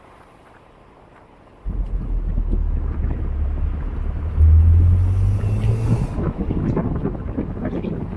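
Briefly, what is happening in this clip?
Moving car with wind on the microphone.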